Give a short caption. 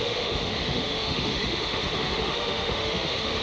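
Passenger coaches of an express train running through a station at speed without stopping: a steady, loud rush of wheels on rails.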